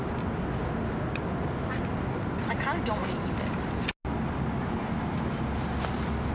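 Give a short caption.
Steady low roar of an airliner cabin in flight, from the engines and the air rushing past.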